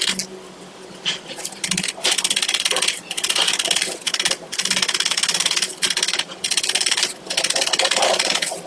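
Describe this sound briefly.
Felting needle stabbing rapidly through wool into a foam pad.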